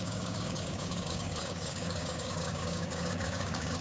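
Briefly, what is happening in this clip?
1970 Plymouth 'Cuda pro street car's V8 engine idling steadily.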